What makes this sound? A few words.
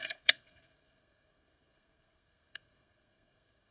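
air rifle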